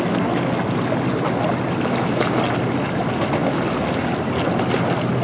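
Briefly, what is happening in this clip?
Steady wind noise on the microphone by open water.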